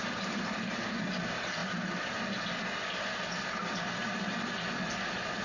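Bathroom sink faucet running steadily into the basin while a face is washed and rinsed by hand.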